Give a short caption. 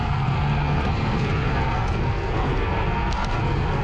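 Honda CG 125's single-cylinder four-stroke engine running steadily under way.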